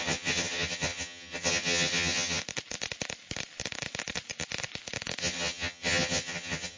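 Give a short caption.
A Nico Knallkette firecracker string of 500 connected bangers going off as it burns along its length: a fast, irregular string of sharp bangs and crackles.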